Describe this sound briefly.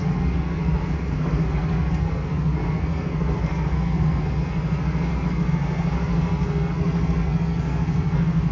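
Steady low engine and road rumble heard from inside a moving coach, with a couple of brief knocks.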